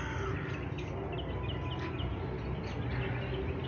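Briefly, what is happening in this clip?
Birds calling in a garden.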